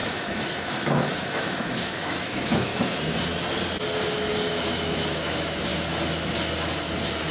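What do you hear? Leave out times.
Yarn winding and twisting machines running: a steady mechanical hum and hiss.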